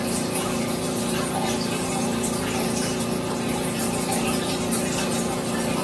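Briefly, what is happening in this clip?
Steady low hum with a faint hiss, such as a fan or other running appliance, with a faint tick or two.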